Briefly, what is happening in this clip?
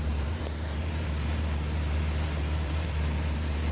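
Steady drone of a single-engine light aircraft's engine and propeller in flight, heard inside the cabin as a loud, deep, even hum.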